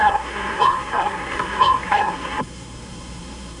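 A two-note whistle, a high note dropping to a lower one like a cuckoo call, sounded three times about a second apart. It stops suddenly about two and a half seconds in, leaving the hum and hiss of an old film soundtrack.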